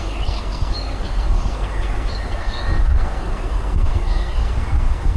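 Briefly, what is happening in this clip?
Outdoor ambience.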